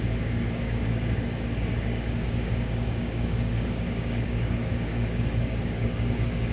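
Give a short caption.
Steady low machine hum with a hiss over it, unchanging throughout.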